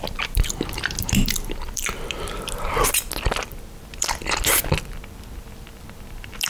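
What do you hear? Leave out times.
Close-miked chewing of squid ink pasta with shrimp, full of wet mouth clicks and smacks, with metal fork and spoon working through the pasta on the plate.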